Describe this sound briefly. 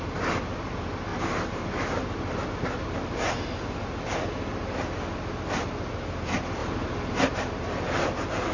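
Marker pen scratching across a cardboard template in a series of short, irregular strokes as a curved line is drawn.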